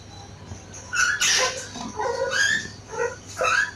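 An animal's short, high-pitched calls, three of them, the first and loudest about one and a half seconds in.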